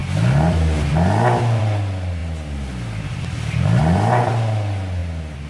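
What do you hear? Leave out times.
2018 Mercedes-Benz C300 (W205) 2.0-litre turbocharged four-cylinder, fitted with an aftermarket Armytrix exhaust, revved repeatedly from idle. Each rev rises quickly and falls back to a steady idle, about a dozen times, often two in quick succession.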